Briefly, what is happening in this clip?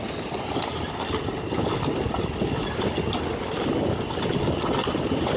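Harbour dockside noise: a steady low motor rumble, likely from support boats at the pontoon, with scattered knocks and clicks from work on the moored boats.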